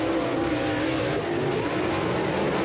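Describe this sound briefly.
Engines of a pack of dirt-track race cars running around the oval, several engine notes overlapping and wavering steadily as the cars circle.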